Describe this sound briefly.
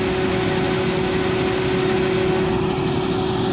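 Hyena 700 self-propelled silage harvester and a Deutz-Fahr tractor running together under load while harvesting: a loud, steady engine drone with a strong hum.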